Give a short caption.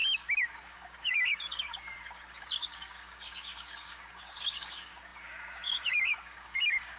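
Small songbirds chirping and calling around a backyard feeder: many short, sharp chirps and quick chip notes in irregular clusters, over a faint steady high hiss.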